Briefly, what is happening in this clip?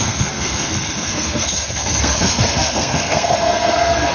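Freight train wagons rolling past close by: a steady rumble with the wheels clattering over the rail joints.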